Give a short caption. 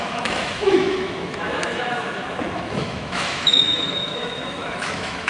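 Voices and shouts of players echoing in a large sports hall, with balls bouncing and thudding on the court floor now and then.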